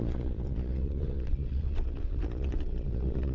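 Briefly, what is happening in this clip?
Steady wind rumble on the microphone of a cyclocross bike's on-board camera at speed, with scattered sharp clicks and rattles from the bike over rough ground.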